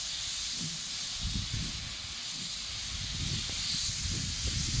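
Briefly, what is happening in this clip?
1916 Hudswell Clarke steam locomotive hissing steadily, steam escaping from its open cylinder drain cocks as it creeps in.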